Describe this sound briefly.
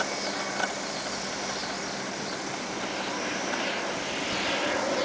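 Radio-controlled model turbine jet flying past overhead, its engine a steady rushing whoosh.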